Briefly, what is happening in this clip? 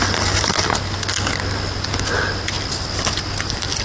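Bark being peeled by hand off a dead black birch.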